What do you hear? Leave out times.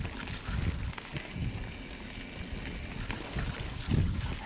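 Wind buffeting a GoPro's microphone during a mountain bike ride, heard as uneven low rumbling gusts, with scattered small clicks and rattles from the bike.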